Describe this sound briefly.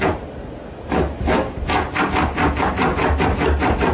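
A dog digging at a woven rug with her front paws.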